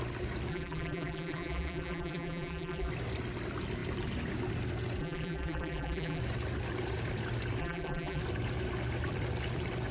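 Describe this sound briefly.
Water from a small koi-pond waterfall trickling and splashing steadily into the pond.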